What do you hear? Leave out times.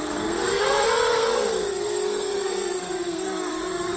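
ZMR 250 mini quadcopter's brushless motors and propellers buzzing, close on the onboard camera, the pitch wavering up and down with the throttle.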